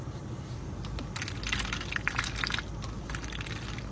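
A pet duck dabbling its bill in a plastic cup of water: bursts of rapid clicking, one from about a second in to nearly three seconds, and a shorter one a little later.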